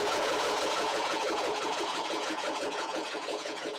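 About thirty lids rattling inside a cigar box shaken hard by hand: a loud, continuous clatter that eases a little near the end. The lids are being mixed before a draw.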